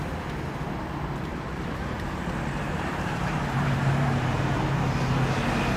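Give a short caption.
Road traffic noise: a steady hum of passing vehicles.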